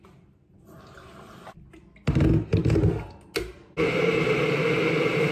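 Kitchenware clattering and knocking on a wooden counter as it is handled. About three and a half seconds in, a kitchen tap is turned on and water runs steadily into the sink.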